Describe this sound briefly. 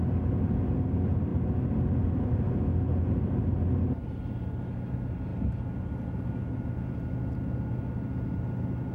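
Steady low road and wind rumble heard inside a moving car.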